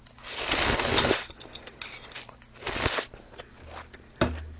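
A mouthful of spicy instant stir-fried noodles (Buldak) slurped up in a long, loud rush, followed by wet mouth clicks of chewing. About three seconds in there is a second, shorter breathy rush of air.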